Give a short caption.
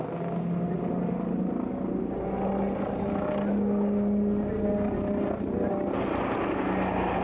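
Eurocopter X3 compound helicopter in flight: its main rotor and two side-mounted propellers make a loud, steady drone with whining tones that shift in pitch.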